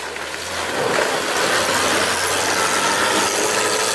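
Willys MB jeep's engine running hard under load as it drives out of a shallow icy ford, with water churning around the wheels. It grows louder over the first second, then holds steady.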